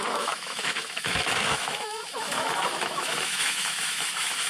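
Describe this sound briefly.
Hens clucking softly close by.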